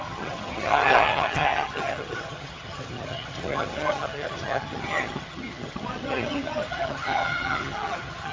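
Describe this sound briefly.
Voices of footballers and spectators calling and shouting across an outdoor pitch during play, with a few sharp thumps of the ball being kicked.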